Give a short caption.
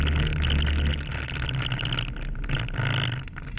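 Can-Am ATV engine heard from on board as the machine rides a trail.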